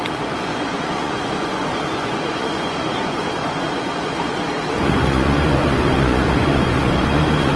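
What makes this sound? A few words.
vehicle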